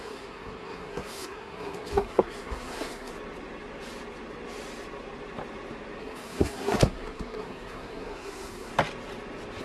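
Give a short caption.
Books being pulled from and knocked against wooden bookshelves. There are a handful of sharp knocks and thuds.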